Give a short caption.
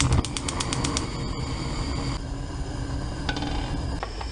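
Kitchen food-preparation sounds: eggs knocked and handled in a refrigerator's plastic egg tray, dry oatmeal poured from a pouch into a ceramic bowl, and water boiling in a stainless saucepan over a steady hiss.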